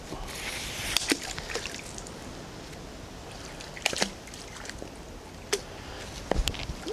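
Shallow creek water running steadily, with a splash about half a second in as a large neodymium magnet on a rope is dropped into it, and a few short sharp knocks.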